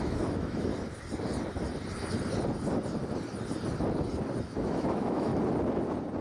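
Test drone in flight carrying a full payload: continuous propeller and motor noise that swells and dips slightly, with brief dips about one and a half seconds in and again about four and a half seconds in.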